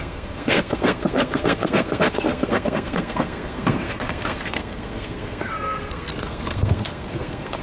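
A beekeeper handling hive equipment: a rapid run of clicks and crackles for a few seconds, then a knock near the end as the hive cover is pried up with a hive tool. A short bird chirp comes just before the knock.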